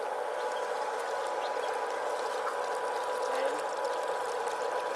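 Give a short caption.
Steady hum with a thin high whine from the boat's motor as it moves slowly along the canal.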